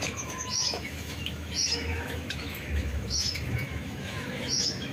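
A small bird calling: a short, high chirp repeated every second or so.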